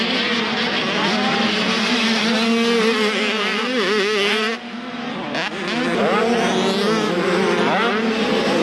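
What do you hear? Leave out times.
Several motocross dirt bikes racing, their engines revving up and down with the throttle in overlapping pitches.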